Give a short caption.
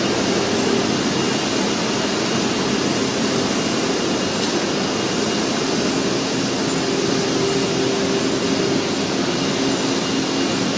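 UV roller-coating and curing line for engineered flooring running.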